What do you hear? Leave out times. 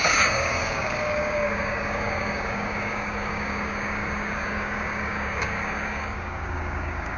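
A 2009 Chevrolet Impala's 3.5-litre V6 started by remote start.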